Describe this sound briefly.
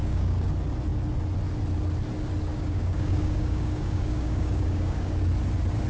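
A river cruise ship's engines and propellers running under way with a steady low rumble, over the rushing hiss of the churning wake.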